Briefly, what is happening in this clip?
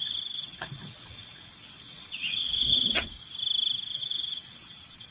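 Footsteps crunching irregularly through dry leaf litter on a forest trail, over a steady high insect drone and repeated high chirping calls.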